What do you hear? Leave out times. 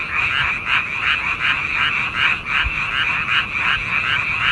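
A chorus of many frogs calling steadily at night, their fast croaking pulses overlapping into an unbroken din.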